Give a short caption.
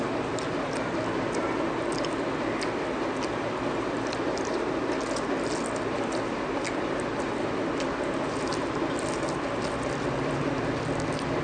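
Close-miked hand-eating sounds: wet chewing and lip smacks, with fingers squishing and mixing rice on a steel plate, heard as many small sharp clicks. A steady hiss runs underneath.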